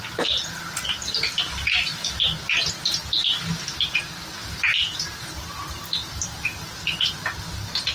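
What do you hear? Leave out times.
Chana dal fritters shallow-frying in hot oil in a nonstick pan: irregular crackles and pops of sputtering oil.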